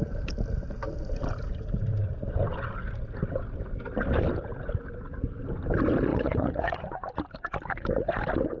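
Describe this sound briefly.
Water heard through an underwater camera on a spearfishing dive. A low muffled rumble of moving water.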